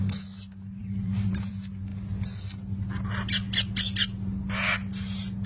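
Large parrots squawking in a series of short calls, with a quick run of about five near the middle, over a steady low hum.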